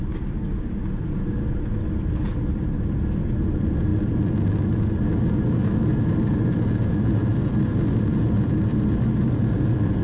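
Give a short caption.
Cabin noise of a Boeing 777-200ER rolling on the ground after landing.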